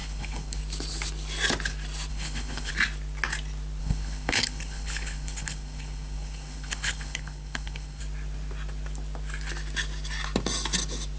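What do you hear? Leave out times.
Small wooden puzzle pieces being handled and fitted together: scattered light clicks and taps.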